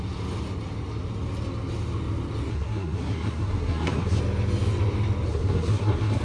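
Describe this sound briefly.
Kubota tractor's diesel engine working as it pushes soil with its front blade, its pitch rising and falling with the load.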